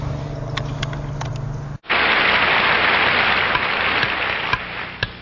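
A steady low hum with a few sharp clicks, then an abrupt cut about two seconds in to the soundtrack of an old black-and-white TV commercial: a loud even hiss with scattered clicks that fades over the last couple of seconds.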